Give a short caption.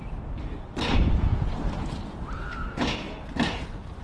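A series of heavy thuds and knocks.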